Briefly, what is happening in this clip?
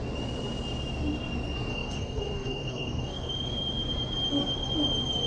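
Hong Kong Light Rail car's wheels squealing as it rounds a tight curve through pointwork, over a low rolling rumble.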